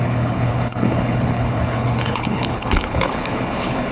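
Engine of a parked box truck idling, a steady low hum heard through a window, fading as the camera turns away about three seconds in. A single sharp knock comes just before that.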